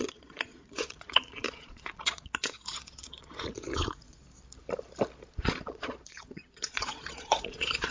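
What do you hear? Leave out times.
Close-miked eating sounds: a person biting and chewing homemade pizza, with wet, sticky mouth sounds and some crunching of the thin crust, and a couple of short pauses.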